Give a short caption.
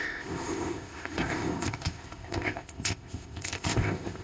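A car seatbelt being handled: the webbing slides.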